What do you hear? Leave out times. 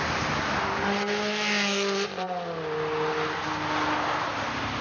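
Ferrari 360 Challenge Stradale's V8 engine accelerating hard.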